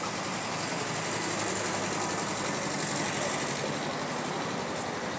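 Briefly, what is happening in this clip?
Roadside traffic noise.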